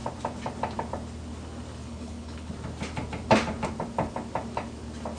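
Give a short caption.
Spatula stirring beaten eggs in a frying pan over low heat for a French omelet.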